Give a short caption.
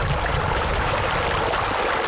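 Steady running, splashing water, as of a small waterfall spilling into a pool.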